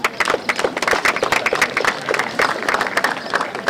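Audience applauding: many hands clapping in a dense, uneven patter.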